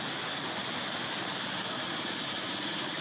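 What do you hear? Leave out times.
Steady outdoor background hiss with a constant high-pitched whine above it and no animal calls.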